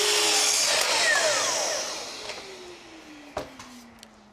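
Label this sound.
miter saw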